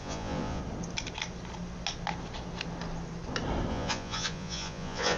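Scattered plastic clicks and knocks from a Ryobi 18V lithium battery pack's cell assembly and housing being handled and fitted back together, with the sharpest click near the end.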